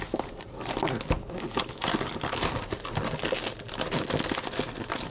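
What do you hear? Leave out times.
Plastic shrink-wrap crinkling and tearing as it is ripped and peeled off a cardboard trading card box by hand, with no knife.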